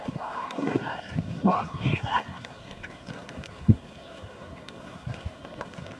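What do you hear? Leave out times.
Hoof thuds of a pony moving on arena sand.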